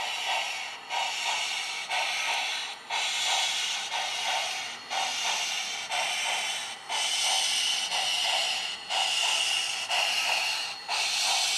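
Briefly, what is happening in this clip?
Steam sound from an HO-scale model steam locomotive.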